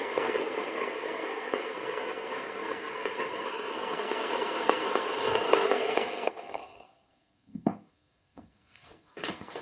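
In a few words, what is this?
radio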